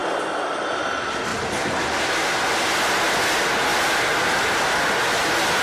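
Aircraft carrier's heavy steel anchor chain running out at speed along the deck and down the chain pipe as the anchor is let go: a loud, continuous rattle of big links, growing louder and fuller about one and a half seconds in.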